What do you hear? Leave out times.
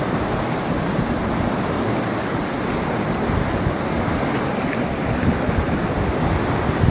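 Fast, shallow river rushing over rocks in a steady wash of water noise, with wind rumbling on the microphone.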